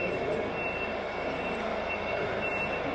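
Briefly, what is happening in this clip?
Steady running noise of RC construction machines working a sand site.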